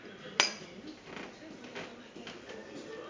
A medieval town giving shelter to bypassers seeking a decent coffee. The quality of the coffee found is highly above their expectations.